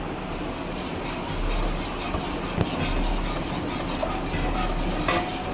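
Wire whisk stirring hot milk in a non-stick pan as custard powder mixed with milk is added, so the custard thickens without lumps. A few clicks come near the end.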